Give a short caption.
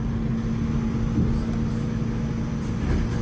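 New York City subway train heard from inside the car, running with a steady low rumble and hum as it pulls into a station.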